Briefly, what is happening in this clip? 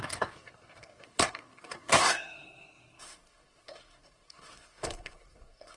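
Clatter of hard objects being handled: a run of light clicks and knocks.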